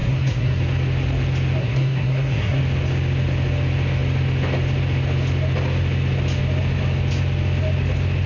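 IRT355 diesel railcar running along the line, heard from the driver's cab: a steady low drone from the car with light rattling and occasional clicks.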